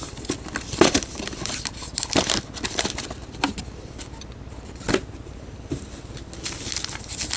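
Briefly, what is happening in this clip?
Foil-wrapped Elite Extra Edition trading card packs handled by hand: the wrappers crinkle, with scattered sharp taps and knocks as packs are set down and squared into a stack.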